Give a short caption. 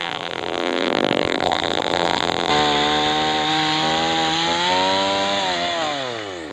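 Small petrol chainsaw cutting through tree branches, its two-stroke engine held at high revs during each cut and repeatedly dropping back toward idle and revving up again between cuts.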